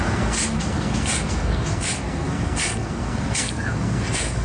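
Kapalabhati breathing: six short, forceful exhalations through the nose, evenly spaced at about one every three-quarters of a second, with no sound on the passive inhales. A steady low rumble runs underneath.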